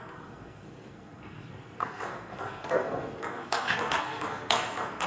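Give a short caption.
Table tennis rally.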